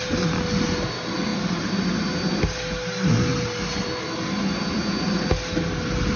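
Vacuum cleaner running with a steady whine, its nozzle sucking and slurping at a hanging T-shirt. The note flutters and briefly drops about three seconds in as fabric is drawn against the nozzle, with a few short knocks.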